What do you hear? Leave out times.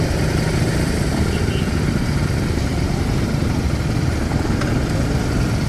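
A packed crowd of Royal Enfield motorcycles idling and rolling slowly together, a dense, steady engine rumble with no single bike standing out.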